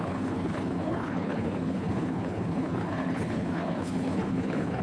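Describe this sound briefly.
Steady low engine drone with a constant hum filling a ferry's enclosed steel vehicle deck, with voices murmuring underneath.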